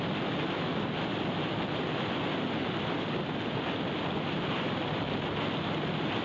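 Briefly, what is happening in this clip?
Steady wind rush on a motorcycle-mounted camera's microphone while the bike rides at road speed, an even roar with no distinct engine note standing out.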